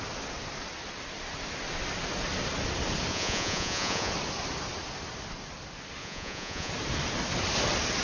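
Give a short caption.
Sea waves surging in and washing back.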